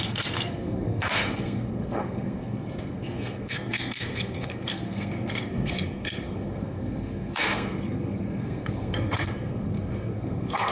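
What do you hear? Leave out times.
Metal pieces of a zinc alloy herb grinder clinking and knocking as it is taken apart and its parts are set down on a wooden table, with a few short scraping, rattling stretches between.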